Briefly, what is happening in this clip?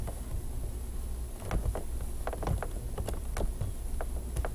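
Computer keyboard keys clicking in irregular, scattered keystrokes and small runs, over a steady low hum.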